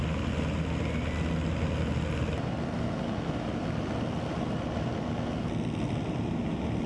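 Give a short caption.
Fire engines idling: a steady low engine rumble with a constant hum.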